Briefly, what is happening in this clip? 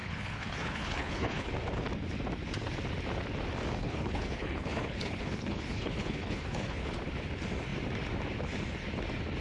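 Loud, steady wind rushing over the microphone of a camera on a road bike riding at about 33 to 38 mph.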